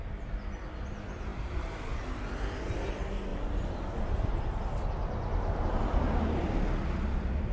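Road traffic passing on a city street: a motorbike and a double-decker bus approach and go by. The noise swells from about one and a half seconds in, with a low rumble, and eases near the end.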